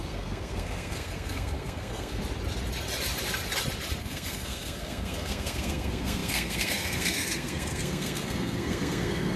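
City street traffic: car and truck engines running, with vehicles passing now and then on a busy road.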